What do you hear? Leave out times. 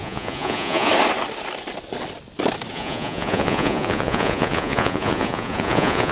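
Snowboard sliding and carving over packed snow, the edge scraping and crackling and swelling with each turn, with wind rushing over the microphone.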